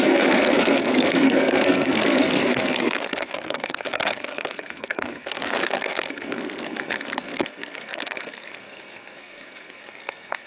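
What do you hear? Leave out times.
Hurricane-force wind and driving rain, with many sharp ticks of raindrops striking. It is loud for most of the time.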